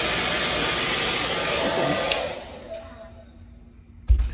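Handheld hair dryer blowing steadily, drying the glue over a wig cap; about halfway it is switched off with a click and its noise dies away. A dull thump follows near the end.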